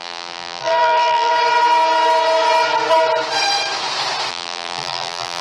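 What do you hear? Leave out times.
Indian Railways express train's locomotive horn.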